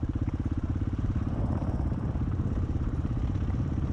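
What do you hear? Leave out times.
KTM dirt bike engine running while under way, its note rising and falling briefly a couple of times with the throttle, over a steady hiss of wind or road noise.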